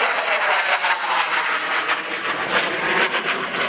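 Eurofighter Typhoon's twin EJ200 jet engines heard from the ground as the jet turns overhead: a loud, steady jet rush broken by a rapid, ragged crackle.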